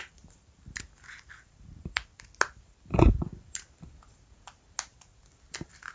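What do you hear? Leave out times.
Fingers tapping on a smartphone held right beside a lapel microphone: sparse, irregular crisp taps.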